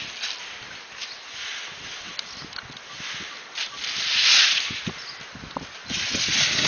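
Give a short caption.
Coffee beans being spread and raked across raised mesh drying beds by hand and with a wooden scraper: a dry rustling hiss that comes in repeated swells.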